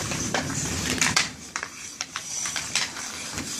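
Hockey sticks clacking against the ice and a puck, with skate blades scraping over the rink ice. Irregular sharp clicks and taps, the loudest about a second in.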